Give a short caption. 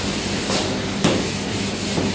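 Handheld whiteboard eraser rubbing across a whiteboard, a steady scrubbing as the board is wiped clean.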